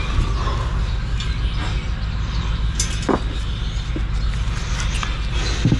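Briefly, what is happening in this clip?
Scattered light metallic clicks and knocks as tools and bearing parts are handled at a motorcycle wheel hub.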